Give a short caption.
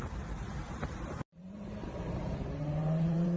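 Heavy wind and road noise from a moving car pacing a supercar at speed.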